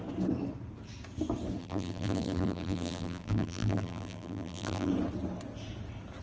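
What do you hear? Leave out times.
A ladle stirring thick rice in a large aluminium pot: scraping through the rice, with sharp knocks and clicks against the pot several times.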